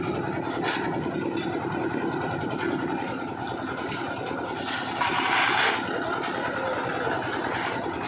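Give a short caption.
Concrete mixer machine running steadily, its motor holding a constant hum, with a few short scraping noises on top.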